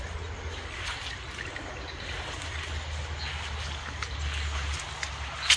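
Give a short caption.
Rainwater trickling and dripping after heavy rain, as a steady even wash of sound, with scattered footsteps on the wet grassy track and a low rumble on the microphone.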